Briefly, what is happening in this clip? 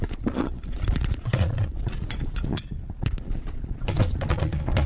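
Handling noise from a plastic snake bucket being closed with a captured cobra inside: a run of clicks, knocks and rustles as the padded lid is fitted, with metal snake tongs clinking against the bucket.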